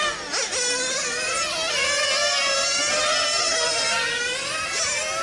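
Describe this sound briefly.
Several 1/8-scale nitro on-road RC cars' small glow engines whining at high revs, their pitch falling and rising as they slow for the curves and accelerate out. Several engines overlap at different pitches.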